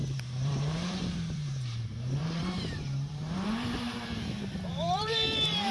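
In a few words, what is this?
car engine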